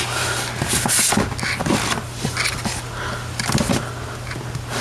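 Handling noise of books being moved and set down: scattered rustles and light knocks, with a louder rustle about a second in and a couple of knocks near four seconds, over a faint steady low hum.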